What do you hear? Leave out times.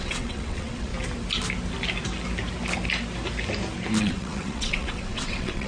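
Close-miked chewing: wet mouth clicks and smacks at an irregular pace as two people chew soft food, White Castle sliders and stir-fry, over a steady low room hum.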